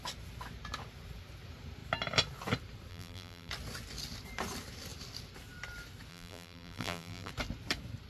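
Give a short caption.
Irregular light knocks and clicks of objects being handled.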